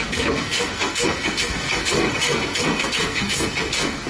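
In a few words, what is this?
hand plane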